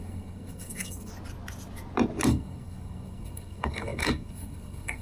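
Light plastic clicks and taps as DJI Mic 2 microphone parts are set into the slots of a 3D-printed PETG box: a pair about two seconds in, another pair around four seconds in, and a faint one near the end.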